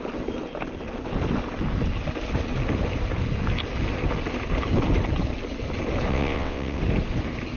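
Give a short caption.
Wind buffeting a mountain-bike rider's camera microphone while riding, as a loud, rough rush.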